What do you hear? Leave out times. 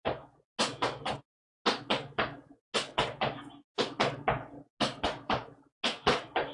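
Clogging footwork: shoes striking a bare concrete floor in a quick, steady run of sharp taps grouped in twos and threes, the double-toe step danced over and over.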